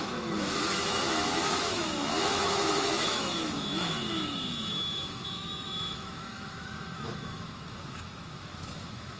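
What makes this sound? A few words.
motorcycle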